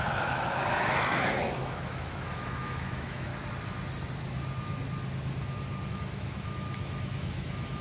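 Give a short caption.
A road vehicle passing close by.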